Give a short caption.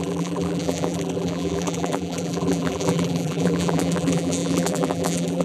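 Golf cart driving along.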